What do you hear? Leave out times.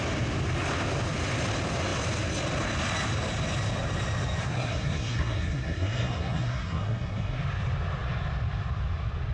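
Jet airliner engines at takeoff power: a loud, steady rumble with a hissing roar that slowly eases.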